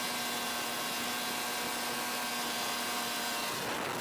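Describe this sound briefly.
DLE-222 four-cylinder two-stroke gas engine spinning a wooden propeller on a thrust stand.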